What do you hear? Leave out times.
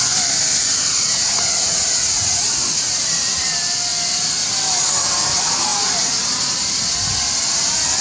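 WLToys V333 Cyclone II quadcopter flying at full speed: a steady, high electric-motor and propeller buzz whose pitch sweeps up and down as it flies around.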